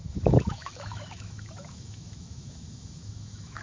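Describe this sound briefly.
Pool water splashing and trickling around a floating LEGO model ship, in small bursts, over a steady low hum.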